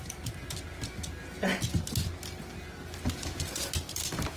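Miniature schnauzer's claws clicking and tapping on a wooden floor and against a box, in quick irregular taps, with a sharper knock just after two seconds. One short animal cry falling in pitch comes about one and a half seconds in.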